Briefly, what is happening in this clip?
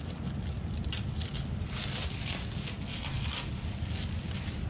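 Protective plastic film being peeled off an RC truck's chrome-plated bumper, crackling and crinkling in short irregular spurts, over a steady low hum.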